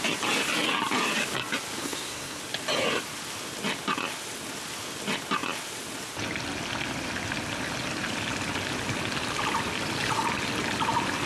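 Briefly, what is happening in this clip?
A thick shrimp curry cooking in a wok.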